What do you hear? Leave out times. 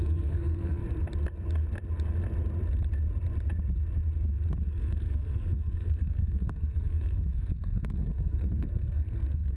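Wind buffeting the microphone of a stem-mounted GoPro on a road bike descending at high speed: a loud, steady low rumble.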